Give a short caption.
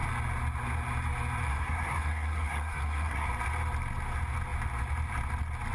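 Gilera Runner 180 scooter engine running steadily at cruising speed, heard from a camera mounted on the moving scooter.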